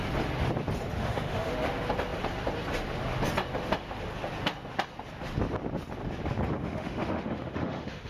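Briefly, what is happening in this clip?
Narrow-gauge steam train coaches rolling along, wheels clattering over the rail joints with some squeal.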